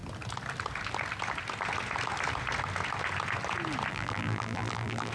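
A small audience clapping outdoors, faint and scattered. The clapping starts about half a second in, fills out, then thins near the end.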